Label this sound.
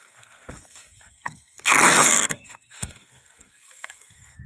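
adhesive tape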